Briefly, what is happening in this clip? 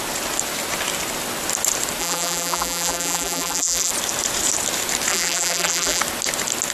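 Pet rat fishing peas out of a shallow water bowl and eating them.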